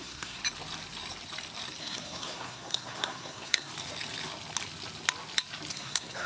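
Metal spoon stirring a tamarind dipping sauce in a white ceramic bowl: light, irregular clinks of the spoon against the bowl over the swish of the liquid.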